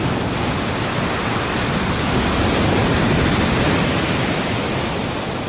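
A soft, even rushing noise with no distinct events, swelling to its loudest about three seconds in and then slowly fading.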